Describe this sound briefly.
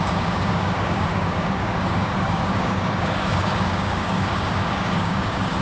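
Heavy farm-machinery diesel engine running steadily, a continuous low drone.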